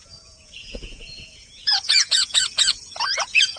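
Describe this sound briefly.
Lions roaring.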